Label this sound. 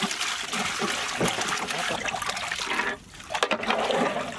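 pouring water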